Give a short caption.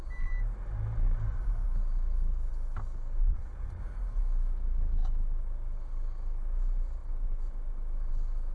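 Kia Sorento driving slowly over a rutted mud track, heard inside the cabin: a steady low rumble of engine and tyres with a few sharp knocks as the car jolts over the ruts.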